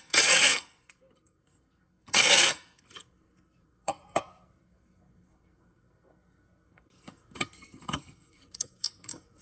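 KitchenAid blade coffee grinder pulsed in short bursts, twice, chopping whole coffee beans to a coarse grind. Then sharp clicks and lighter taps as the stainless grinding bowl full of grounds is lifted out and handled.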